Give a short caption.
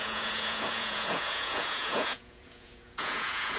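Airbrush spraying orange paint for a coat on a clear RC car body. It starts with many short, quick bursts of hiss.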